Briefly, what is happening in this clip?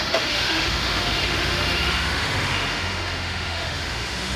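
Forklift engines running, with backup-alarm beeps repeating.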